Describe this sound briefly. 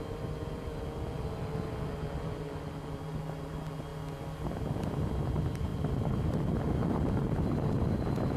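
Blade Chroma quadcopter's brushless motors and propellers humming steadily in flight, the pitch wavering slightly.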